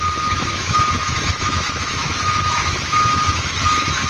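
Vehicle backup alarm beeping at one steady pitch, about two beeps a second, over a low rumble of engines and machinery.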